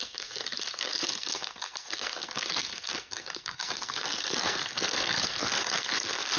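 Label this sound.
plastic bag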